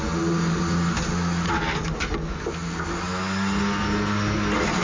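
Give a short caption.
Spinning weapon of a 3lb combat robot whirring, broken by a string of sharp hits and clattering plastic as it smashes a coffee maker apart.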